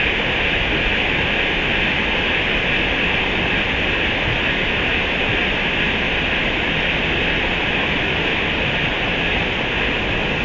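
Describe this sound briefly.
Steady, unbroken rush of flowing creek water, with an even high hiss over a low rumble and no separate events.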